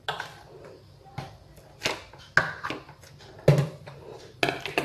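A handful of separate knocks and clinks against a stainless steel mixing bowl, as an orange plastic bowl is tapped on its rim to scrape margarine in and hand mixer beaters are set into it; the mixer is not running.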